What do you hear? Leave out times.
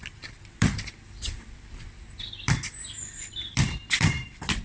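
Basketball bouncing on concrete paving slabs, mixed with a player's footsteps during a dribbling footwork drill: about eight sharp, irregular knocks, some close together.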